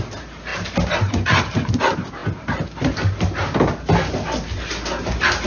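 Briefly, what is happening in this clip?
Old English Sheepdog puppy panting in quick irregular breaths while it runs and plays on a wooden floor, with short scuffs and clicks mixed in.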